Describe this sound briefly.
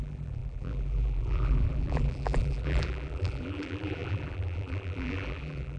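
Rumbling wind and movement noise on a body-worn action camera.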